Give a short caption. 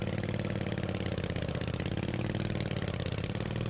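Off-road vehicle engine running under varying throttle, its pitch rising and falling again and again.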